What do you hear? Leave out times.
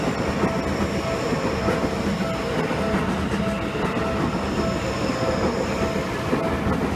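A Seibu 30000 series electric commuter train passing close by.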